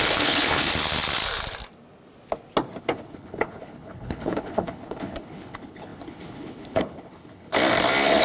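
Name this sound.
power tool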